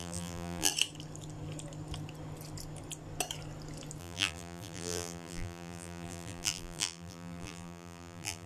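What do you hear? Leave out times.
Metal spoon stirring raw chicken pieces in marinade in a ceramic bowl: wet squishing with irregular clicks of the spoon against the bowl, over a faint steady low hum.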